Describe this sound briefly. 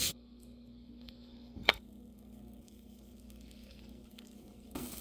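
Cooking at a gas hob.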